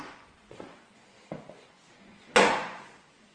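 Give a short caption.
Kitchen cupboard doors, including the panel doors of integrated appliances, being opened and shut.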